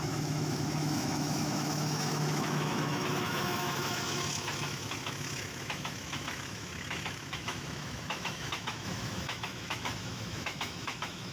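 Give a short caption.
A CC 206 diesel-electric locomotive hauling a container freight train.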